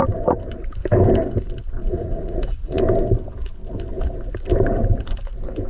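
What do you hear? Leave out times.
Underwater sound of a freediver swimming, picked up by a GoPro in its housing: a constant low rumble of moving water.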